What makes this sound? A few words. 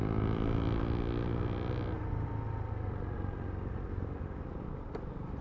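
motorcycle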